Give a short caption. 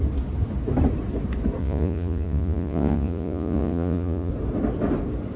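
Cabin noise of a JR 381 series tilting electric train running: a steady low rumble from the wheels on the rails, with scattered clicks.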